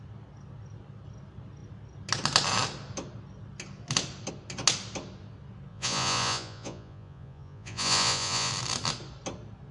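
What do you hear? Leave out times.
Gas-shielded wire-feed (MIG) welder arc crackling in about ten short bursts with pauses between, over a steady low hum, as a broken part on a farm implement is welded.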